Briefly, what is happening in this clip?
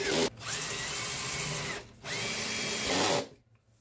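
Cordless drill-driver driving screws through an aluminium wrap stair nosing into the tread.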